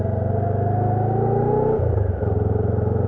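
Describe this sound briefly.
2013 Honda CB500X parallel-twin engine with a Staintune exhaust, pulling away under acceleration.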